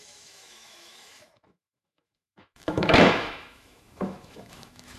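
A plywood panel slid across a wooden workbench in one short scraping swish, followed by two or three light wooden knocks as the pieces are set down.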